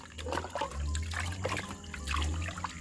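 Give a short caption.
Cut yardlong beans being washed by hand in a metal pot of water: irregular splashing and swishing, with trickles and drips as handfuls are lifted out of the water.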